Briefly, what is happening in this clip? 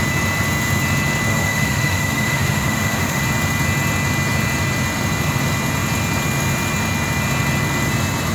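Steady drone of an engine running without change, with a thin steady whine above it.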